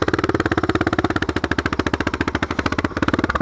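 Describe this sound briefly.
Quad (ATV) engine running close by.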